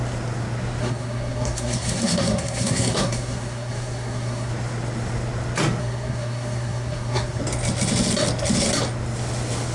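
Industrial lockstitch sewing machine stitching a sleeve into a suit jacket in two short runs, about one and a half and seven and a half seconds in, over a steady low hum, with a single sharp click about five and a half seconds in.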